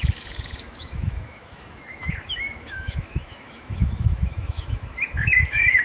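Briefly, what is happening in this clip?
Songbirds singing, in two bouts of quick, warbling phrases with a quieter stretch between them.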